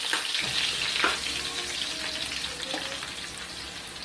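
Sliced onions sizzling in hot cooking oil in a metal wok as they sauté toward translucent. A metal spoon scrapes and clinks against the pan a few times in the first second or so, then the sizzle goes on alone and gets gradually quieter.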